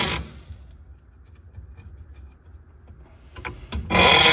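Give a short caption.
A tool cutting into the dash panel to open up the hole for a fuel gauge: a harsh scraping cutting noise in three bursts.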